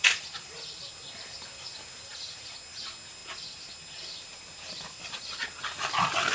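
Beagles panting and snuffling close by, faint at first. Short rustles and clicks grow louder toward the end.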